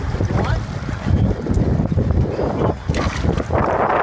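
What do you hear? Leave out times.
Wind buffeting the microphone aboard a small boat at sea, over a steady low rumble of water and boat noise, gusting louder a few times.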